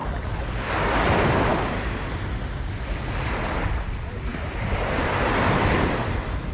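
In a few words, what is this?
waves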